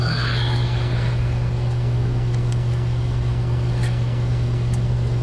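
A steady low hum, with a few faint clicks of hands working a rubber hose onto a T-fitting, the clearest near the end.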